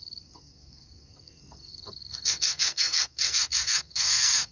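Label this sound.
bird chicks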